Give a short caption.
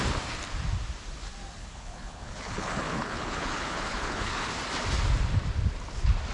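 Small waves washing up on a sandy shore, the surf swelling and fading several times. Gusts of wind buffet the microphone.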